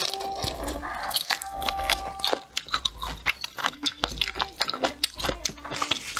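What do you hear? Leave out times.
Close-miked eating: biting into and chewing a piece of spicy bullfrog coated in a crumbly chili, sesame and peanut powder, with dense irregular crunching clicks and wet mouth sounds.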